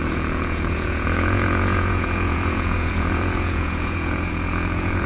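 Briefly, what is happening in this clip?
Off-road vehicle engine running steadily under way.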